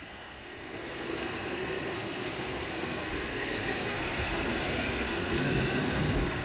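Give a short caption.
Heavy rain falling in large drops.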